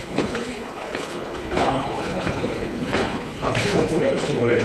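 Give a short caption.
Footsteps on stairs going down, a few separate steps, with faint voices in the background.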